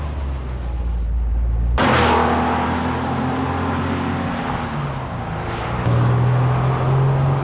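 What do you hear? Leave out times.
Porsche 911 (993) Targa's air-cooled flat-six engine under way, its pitch climbing as it accelerates and dropping as it slows, in several shots joined by abrupt cuts.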